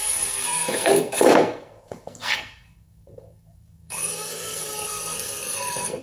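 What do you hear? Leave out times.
Cordless drill boring holes through a plastic fender flare.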